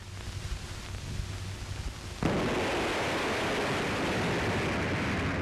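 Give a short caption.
75mm T-21 recoilless rifle firing.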